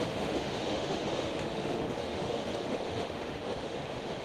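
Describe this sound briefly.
Steady rushing noise of air and inline-skate wheels rolling on asphalt, picked up by a camera carried by a skater riding downhill at speed; it fades gradually.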